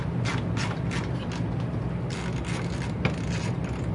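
A screwdriver backing out screws on a string trimmer's plastic engine housing, with short clicks repeating about three times a second, as a ratcheting tool makes.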